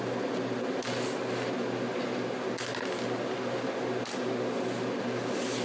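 A few sharp, separate clicks of hard cat treats and a plastic treat toy knocked about by a cat: one about a second in, a quick pair around three seconds, and one more past four seconds. A low hum that pulses about twice a second runs underneath.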